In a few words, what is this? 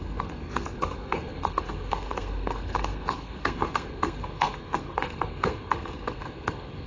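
falling compact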